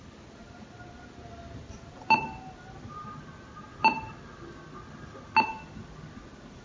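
Three short, clinking touch-key beeps from an Android car head unit as its touchscreen is tapped, about one and a half seconds apart.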